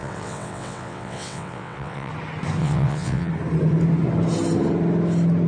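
A motor-vehicle engine runs close by as a steady low hum, which swells louder from about two and a half seconds in. Over it come a few light clinks and scrapes of a metal spatula against a clay pot and a griddle.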